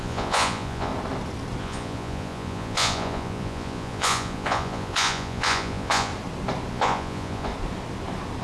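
Plastic screen bezel of a Dell Inspiron 15R 5537 laptop snapping back onto the lid: about eight sharp clicks at uneven intervals as its clips seat one by one.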